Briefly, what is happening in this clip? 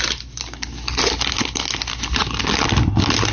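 Thin clear plastic bag crinkling as it is handled in the fingers, a dense run of quick, irregular crackles.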